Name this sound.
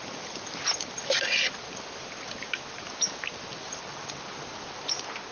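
campfire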